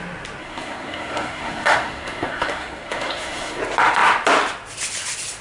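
Tabletop handling noises as a cardboard takeaway box is closed and a fork is set down. There is a single knock about one and a half seconds in, a cluster of sharp clacks just after four seconds, then a short rustle.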